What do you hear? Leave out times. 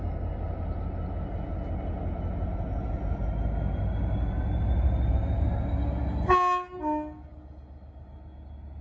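Class 66 two-stroke V12 diesel locomotive approaching slowly with a steady low engine rumble and a faint rising whine.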